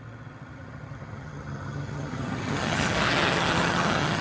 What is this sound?
Soundscapes > Nature
A car passing by on a road at close distance, creating a short doppler effect.
road, vehicle, doppler, traffic, transport, street, passing, car